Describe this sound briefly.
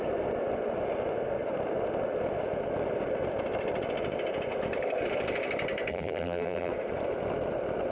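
Aprilia SportCity scooter on the move, heard from a dashcam mounted on it: a steady blend of engine and wind noise.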